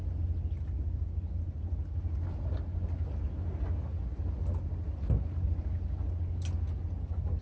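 Steady low rumble with a few light clicks, broken by one sharp knock a little past halfway, the loudest sound. Near the end the rumble drops away and a faint steady high tone comes in.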